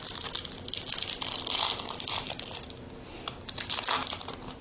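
Foil wrapper of a Pokémon trading card booster pack crinkling and tearing as it is pulled open by hand. A dense run of crackles fills the first two and a half seconds, loudest near the two-second mark, and a second short burst comes about four seconds in.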